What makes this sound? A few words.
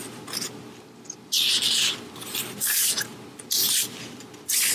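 plastic sleeve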